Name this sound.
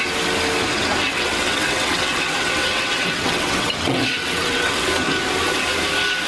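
band saw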